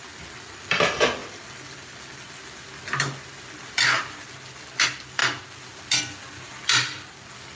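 Metal ladle clinking and scraping against a wide metal pan while stirring chicken in gravy. About a dozen sharp, irregularly spaced knocks, with the loudest about six and a half seconds in.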